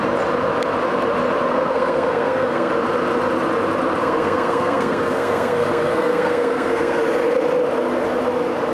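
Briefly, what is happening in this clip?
Class 91 electric locomotive of an InterCity 225 train giving a steady electric drone with several held tones, loud and unchanging throughout.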